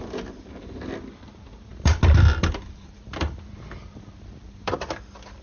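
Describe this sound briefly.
Handling noise from the Sharp GF-7500Z boombox's plastic case: scattered clicks and knocks.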